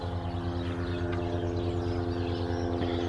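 A steady low motor drone, an even hum of a machine running at constant speed.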